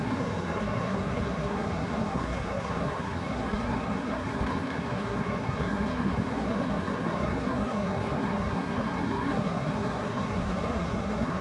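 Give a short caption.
Road vehicles idling while they wait at a closed level crossing: a steady engine hum with a faint regular pulsing under it.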